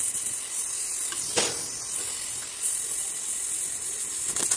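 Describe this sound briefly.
Gas welding torch flame hissing steadily as aluminium filler rod is melted into an aluminium motorcycle engine block, with a few brief clicks.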